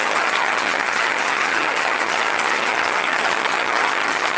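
Parliamentary audience applauding steadily: many pairs of hands clapping in a large chamber.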